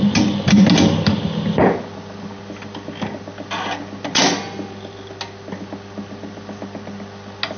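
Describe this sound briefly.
Tonearm of a Philips AG4116 record player lifted off the spinning record and returned to its rest.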